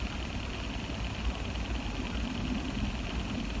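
Beer running from a keg tap into a pint glass: a faint, steady flow with no distinct events.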